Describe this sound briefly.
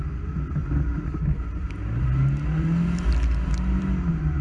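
Off-road buggy engine running under load through grass and mud, its pitch rising and falling as the throttle is worked, with sharp ticks of grass and stems striking the frame.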